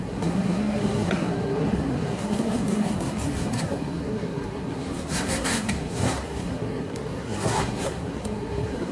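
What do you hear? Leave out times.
Kitchen handling sounds: rubbing and scraping with scattered light clicks and taps, over a faint steady hum.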